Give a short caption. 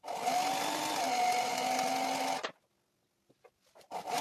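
Sailrite sewing machine stitching a seam in sailcloth. A few light clicks and short stop-start bursts come first.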